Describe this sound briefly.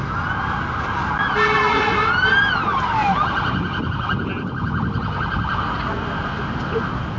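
Emergency vehicle siren sounding.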